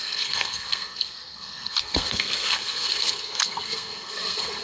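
Dwarf honey bees (Apis florea) buzzing faintly and steadily around their nest, with a few sharp clicks, the loudest a cluster about two seconds in and another a little after three and a half seconds.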